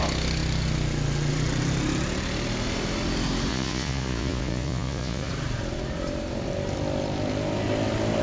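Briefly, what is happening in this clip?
Road traffic.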